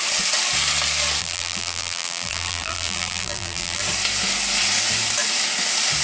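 Sliced red onions sizzling in hot oil in a stainless steel pressure-cooker pot while a perforated steel ladle stirs them, with a few clicks and scrapes of the ladle against the pot. The sizzle jumps up in loudness right at the start and stays steady.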